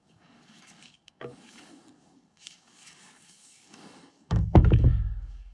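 Light rustling and handling of PVC pipe, then, about four seconds in, a loud hollow clatter and thunk of 3/4-inch PVC pipe set down on a wooden workbench, dying away over about a second.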